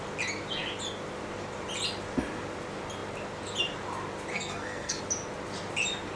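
Small birds chirping now and then, short high chirps scattered through, over a steady low hum. A single sharp knock about two and a half seconds in.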